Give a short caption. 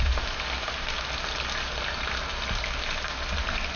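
Batter-coated chicken pieces deep-frying in hot oil in a wok, a steady crackling sizzle with many small pops.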